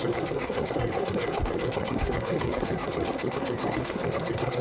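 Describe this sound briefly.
Embroidery machine stitching out a design in a hoop, its needle running at a steady fast pace with a dense, even ticking.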